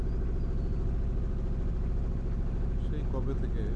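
A boat's engine running steadily while the boat moves along the river, a loud, even low drone. A man's voice speaks briefly near the end.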